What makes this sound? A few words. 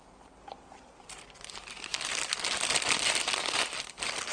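plastic bag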